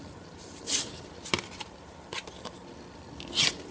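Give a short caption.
Postcards in a clear plastic sleeve being handled and shuffled: several brief rustles and crinkles of plastic and card, with faint room tone between them.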